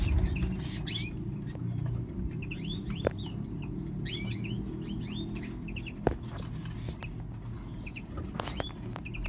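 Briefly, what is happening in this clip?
Caged canary giving many short, high chirps all the way through, with now and then a sharp click and a flutter of wings as it hops between perch and cage floor.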